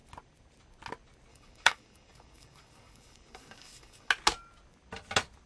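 Raw chicken drumsticks being set down one at a time in an aluminium pan: about seven short knocks and clinks, the last few in quick pairs, over a steady low hum.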